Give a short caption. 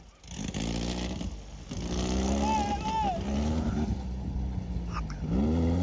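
Off-road dune buggy's engine revving up and down repeatedly as it drives through a shallow river, with water splashing and spraying around its wheels.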